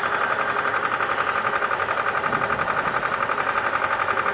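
Small engine of a weapons loader running steadily as it is driven, with a fast, even chugging pulse.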